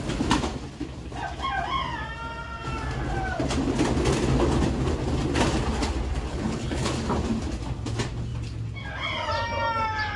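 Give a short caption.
Pigeons cooing, with wings flapping as a bird is handled.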